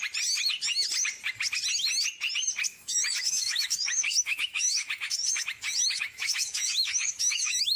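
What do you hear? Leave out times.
A bird-trapping lure recording of small songbirds chirping fast and without a break, many high calls overlapping. The sound is loud and even throughout.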